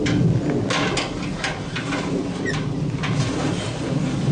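Irregular wooden knocks and creaks, with a couple of short squeaks, as a framed timber roof piece is hauled up a ladder on a rope and pulley.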